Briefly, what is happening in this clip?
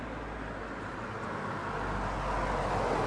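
Road traffic noise.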